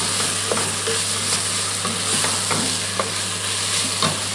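Julienned onions and chorizo sizzling steadily in a stainless steel pot as a wooden spoon stirs them, scraping and knocking against the pot now and then. The salted onions are softening and starting to catch and caramelize on the bottom.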